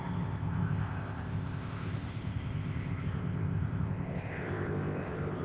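A motor running steadily: an even low hum with a rushing noise over it, unchanging throughout.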